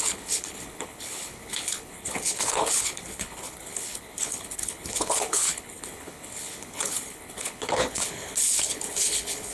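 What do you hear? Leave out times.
Card and paper being handled on a tabletop while the backing strips are peeled off double-sided tape and a card layer is laid on and pressed down: scattered sharp taps, rustles and crackles.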